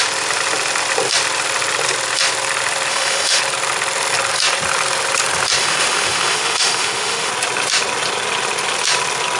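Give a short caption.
Wilesco D14 toy steam engine running under load, driving model workshop accessories through lineshafts and string belts.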